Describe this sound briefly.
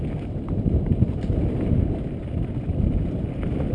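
Wind rumbling on a GoPro's microphone as a mountain bike rides a rough dirt road, with the tyres crunching over the dirt and scattered sharp knocks and rattles from bumps. It grows louder as the bike picks up speed.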